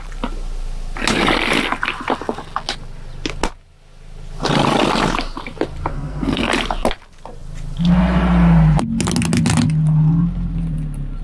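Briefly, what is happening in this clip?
Several hissing, spraying bursts as balloons on soda bottles and tubs of paint burst under a car tyre.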